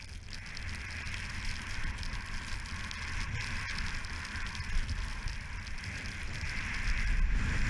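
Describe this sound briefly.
Skis hissing steadily through fresh powder snow.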